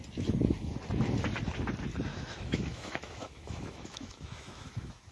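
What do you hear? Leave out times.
Zebu cattle moving about on sandy ground close by: irregular low thuds and scuffing rustles, with no calls.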